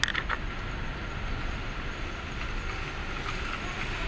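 Steady low road-traffic rumble at a street crossing, with a sharp click just after the start and a short burst of noise near the end.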